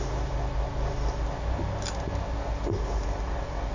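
A few small clicks, the sharpest just before three seconds in, from a metal BGA stencil being shifted and pressed onto a phone CPU chip, over a steady low hum.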